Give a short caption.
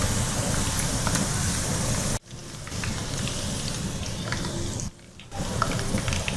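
Okra pieces deep-frying in hot oil, a steady sizzle as a wire spider strainer lifts them out, with a few light clicks.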